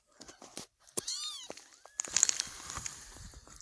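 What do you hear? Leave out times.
Young kittens mewing over and over, short high arching cries one after another.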